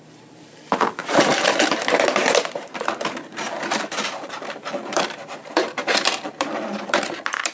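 Clear plastic blister packaging crinkling and crackling as a hand rummages in the tray for small parts, starting about a second in and going on in irregular bursts.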